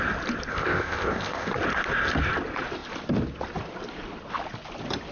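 Kayak paddle strokes dipping and splashing in the water, with wind on the microphone. Two dull knocks stand out, about two and a half seconds in and again a second later.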